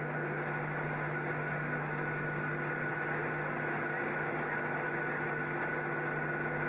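Boeing 737 cabin noise while taxiing, with its CFM56 turbofan engines at idle: a steady hum with a constant low drone and a thin, even whine, unchanging throughout.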